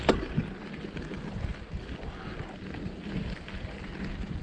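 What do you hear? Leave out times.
Mountain bike riding down dirt singletrack, heard from the rider's own bike: a steady rumble of tyres and wind on the microphone, with occasional sharp clicks and knocks over bumps.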